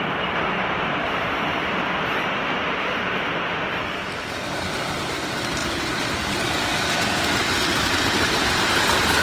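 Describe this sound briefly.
Model trains running on a layout: the steady rumble and rattle of the locomotive's motor and metal wheels rolling over the track, with a fine rapid clicking.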